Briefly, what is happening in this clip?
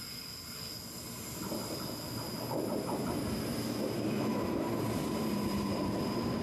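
Electric suburban multiple-unit train running slowly along a curved platform track in a covered station, its wheels squealing in several steady high tones.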